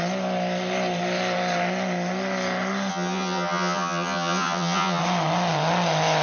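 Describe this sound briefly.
1998 Dodge Ram pulling truck's diesel engine at full throttle, dragging the weight-transfer sled.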